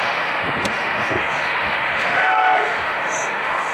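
A train horn gives one short blast about two and a half seconds in, over the steady running noise of a train on the track.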